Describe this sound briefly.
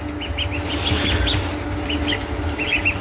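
Blue Runner (Indian Runner) ducklings, a few days old, peeping.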